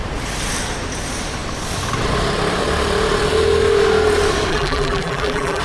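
Road traffic with vehicles running. From about one and a half seconds in, one vehicle's steady engine drone stands out, loudest around the middle and fading near the end.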